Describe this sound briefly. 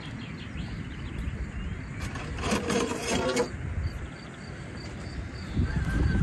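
Kitchen knife cutting vegetables on a wooden cutting board.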